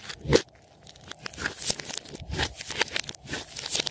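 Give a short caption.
Glossy pink slime mixed with foam beads being squeezed and stretched by hand, giving a dense run of crackling, popping and crunching.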